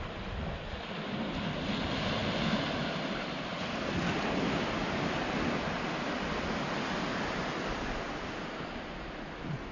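Small waves washing onto a shallow beach, with wind blowing on the microphone; the surf swells and eases.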